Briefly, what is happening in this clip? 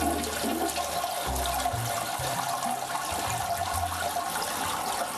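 Toilet flushing: a sudden rush of water that keeps running and swirling steadily, with a held tone riding above the rush.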